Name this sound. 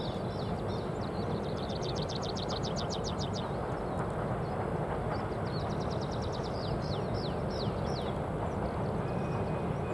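birds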